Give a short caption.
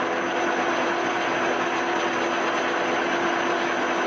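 CNC mill spindle drilling an aluminium block with a twist drill, under the steady hiss of a compressed-air blow gun clearing chips from the hole.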